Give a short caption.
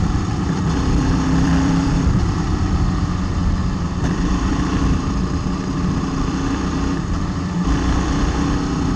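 Motorcycle engine running on the climb, its note rising and falling gently as the throttle and gears change, heard from a camera on the bike with a steady rush of wind over the microphone.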